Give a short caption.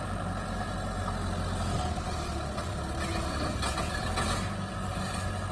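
Heavy diesel earthmoving machinery running steadily, with light clicks and clanks scattered through.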